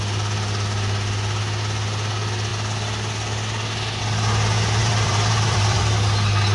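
Heavy truck's diesel engine running under load on a steep climb: a steady low drone that grows louder about halfway through.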